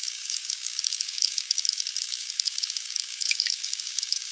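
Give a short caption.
Water trickling and splashing steadily from a small resin Buddha tabletop fountain, spilling from its lotus bowl into the basin. It is a thin, crackly patter with no low rumble and does not change.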